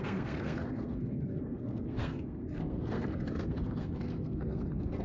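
Fabric rubbing and rustling against a handheld phone's microphone over the steady low hum of an airport check-in hall, with a single thump near the end.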